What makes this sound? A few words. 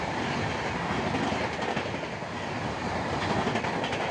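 train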